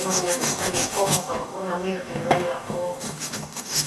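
Abrasive paper rubbed quickly back and forth on the outside of a small metal cooking pot, sanding its surface with rapid rasping strokes. The strokes pause about a second in and start again near the end.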